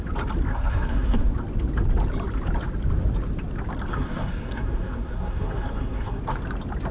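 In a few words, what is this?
wind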